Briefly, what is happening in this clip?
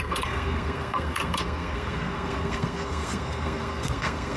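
Scattered sharp metallic clicks, in small groups of two or three, from a socket wrench with a 30 mm socket being worked on the oil filter bolt of a jet ski engine's oil cooler. A low steady hum runs underneath.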